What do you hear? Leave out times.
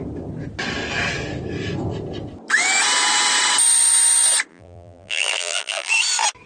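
Several short bursts of a power drill running on plywood, one starting with a rising whine as the motor spins up. Between them come sharp knocks of wooden parts being handled and set down.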